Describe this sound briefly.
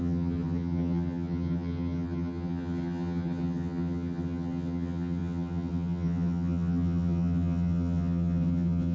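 Straight-piped Kenworth semi truck's diesel engine accelerating hard up through the gears, with a thin high whistle that climbs through each gear and drops away at every shift.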